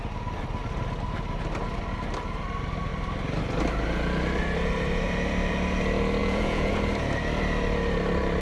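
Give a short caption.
Honda CRF300L's single-cylinder four-stroke engine running on the move over a steady low rumble.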